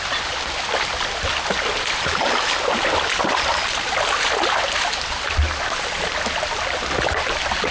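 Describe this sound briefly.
Shallow stream running over rocks, a steady trickling wash of water, with scattered splashes and knocks as a person wades through it.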